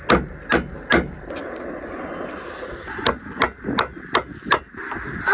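Hammer striking a steel putty knife driven under a solar panel's mounting foot on the trailer roof, prying off a foot that is only glued down with no fastener. The sharp metal blows come in two runs of about five, two to three a second, with a pause of about two seconds between.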